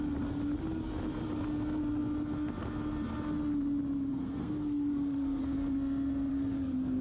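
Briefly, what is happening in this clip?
Kawasaki ZX-6R inline-four engine at high revs under hard riding, heard from on board with heavy wind rush.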